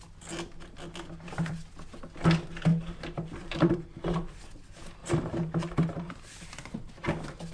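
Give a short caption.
Irregular clicks and knocks of the BMW N52's plastic intake manifold bumping against engine-bay parts as it is worked up and out by hand, with a low hum coming and going underneath.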